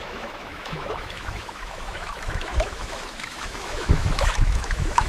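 A kayak being paddled on choppy water: small splashes and drips from the paddle blades and water lapping against the hull. From about four seconds in, gusts of wind buffet the microphone in low rumbling bursts.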